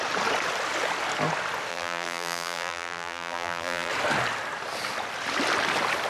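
Small waves washing against the shore, a steady even wash of water noise, with a few brief vocal sounds.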